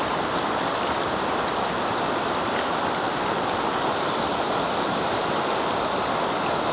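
Steady rush of a fast-flowing river, an even wash of water noise.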